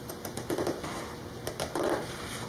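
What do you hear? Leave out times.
Scissors cutting a rubber drawer-mat liner sheet.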